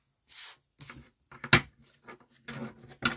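Oracle cards being shuffled and set down: a string of short papery slaps and knocks, the sharpest a little under two seconds in.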